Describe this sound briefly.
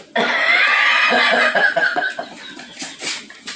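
Rummaging through a refrigerator's shelves and door bins: a few sharp knocks and clatters of items being moved, with a person laughing.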